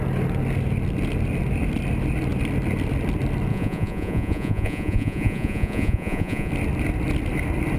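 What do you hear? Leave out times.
Steady rushing wind noise and tyre hum from a road bike riding at speed, picked up by a handlebar-mounted camera.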